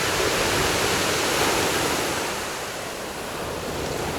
內埤灣, Su'ao Township - Sound of the waves
Sound of the waves, At the beach
Zoom H6 MS+ Rode NT4